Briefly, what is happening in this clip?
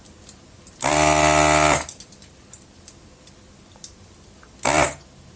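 Handheld electric desoldering gun's vacuum pump buzzing in four bursts while sucking solder from a small circuit board's capacitor joints.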